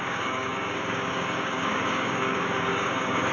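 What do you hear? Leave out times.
Small petrol engine running steadily at speed, driving a forage chopper.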